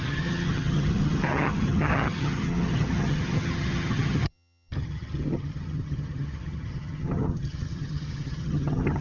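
Heavy wind buffeting the microphone on a moving scooter, a constant low rumble with the ride's engine and road noise underneath. The sound drops out for a split second a little before halfway.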